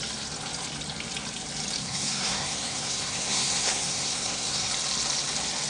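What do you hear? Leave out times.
Masala-coated rohu fish steaks sizzling as they fry in hot oil, the sizzle growing louder as more pieces are laid into the pan.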